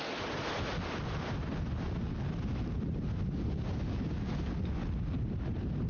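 Gale-force wind buffeting the microphone in an open sailboat cockpit: a loud, steady rumbling rush with no let-up.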